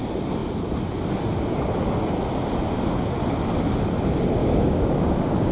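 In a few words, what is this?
ocean waves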